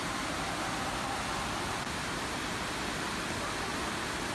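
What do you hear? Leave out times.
Rushing white water of river rapids and falls: a steady, even roar that does not change.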